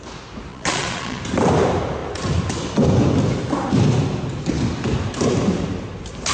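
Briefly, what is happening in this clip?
Badminton doubles rally.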